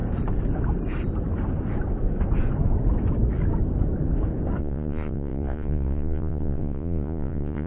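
Wind buffeting the microphone over choppy sea, a steady low rumble, with short faint taps roughly once a second at uneven spacing.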